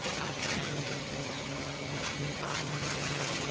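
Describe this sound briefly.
Dual-shaft shredder tearing up whole refrigerator and freezer cabinets: a continuous machine hum under dense cracking and crunching, with louder knocks now and then.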